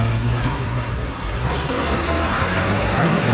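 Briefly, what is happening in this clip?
Motor vehicle engines running in city street traffic at close range: a steady low engine hum.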